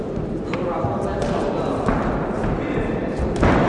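Voices shouting in a large sports hall during an amateur boxing bout, with a few small knocks and a loud thud near the end as the boxers exchange punches.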